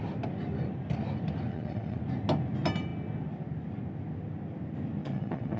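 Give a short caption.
Steady low rushing of gas wok burners, with several sharp clinks of steel utensils against the woks.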